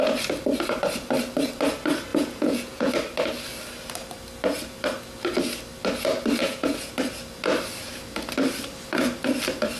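Thin plastic container clicking and tapping as it is held tipped and shaken over a bowl to empty out thick, foamy yeast starter: a long run of sharp irregular clicks, several a second, with a short lull about three and a half seconds in.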